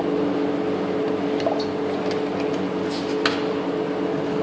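Steady mechanical hum of a running motor, with a few faint ticks in the second half and a slightly louder click about three and a half seconds in.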